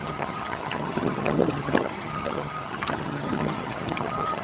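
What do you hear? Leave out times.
Small waves lapping and slapping irregularly against an aluminum boat hull, with wind on the microphone.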